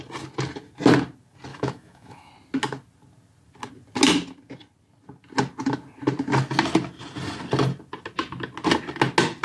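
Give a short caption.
Screwdriver working screws out of a plastic Sinbo electric kettle: a dense run of small clicks and scrapes.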